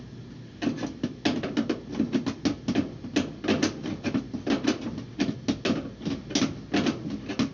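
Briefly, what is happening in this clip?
Hand tool clicking and knocking against the sheet-metal fan housing of an upright beverage chiller in quick, irregular strokes as the fan is worked loose.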